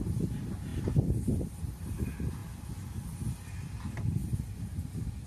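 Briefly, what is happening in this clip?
Car wash vacuum running, with a steady high hiss of suction over a low rumble that rises and falls.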